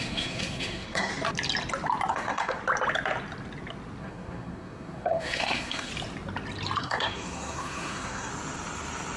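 Dry uncooked rice pouring from a glass jar into a glass tumbler with a hissing rattle, stopping about half a second in, followed by clinks and rattles of kitchenware. Coconut cream then pours from a tin into a pot with liquid dripping and splashing.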